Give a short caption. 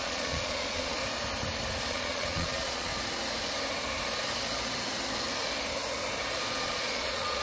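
An angle grinder fitted with a sanding disc runs steadily on a wooden board with a humming whine.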